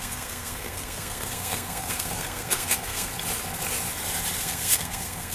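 A paper napkin being handled at the mouth: faint rustling with a few sharp crackles, the loudest two close together a little under halfway through and one more near the end.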